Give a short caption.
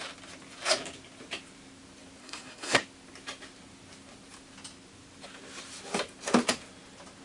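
Cardboard telescope box being handled and opened by hand: scattered scrapes and rustles.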